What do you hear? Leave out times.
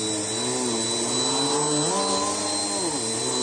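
Bissell PowerForce Helix 2191 upright vacuum cleaner running.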